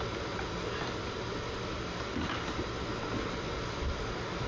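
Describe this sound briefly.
Steady low background hum.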